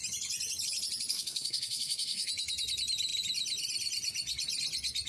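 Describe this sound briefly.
Lovebird 'ngekek': a long, very rapid, high-pitched chattering trill held without a pause.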